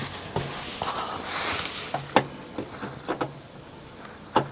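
Light, irregular clicks and knocks of a new spin-on oil filter being handled and threaded onto its metal filter base, with a soft rubbing hiss about one and a half seconds in and a sharper knock near the end.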